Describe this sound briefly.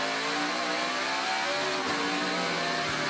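NASCAR Cup car's V8 engine at racing speed.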